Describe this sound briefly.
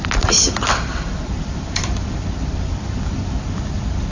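Handling noise of the phone that is filming as it is picked up and set back in place.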